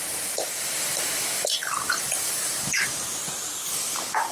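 An egg being cracked by hand and dropped into a wok: a series of small sharp shell cracks and taps, over a faint steady hiss of minced garlic frying in oil.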